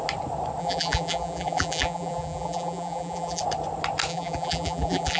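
Scattered light clicks and taps, a dozen or so, some in quick pairs, from handling a butterfly-shaped eyeshadow compact and prodding its eyeshadow with a small metal tool. They sit over a faint, steady hum.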